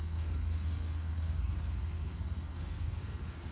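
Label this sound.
insects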